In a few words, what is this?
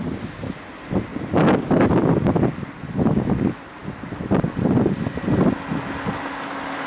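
wind noise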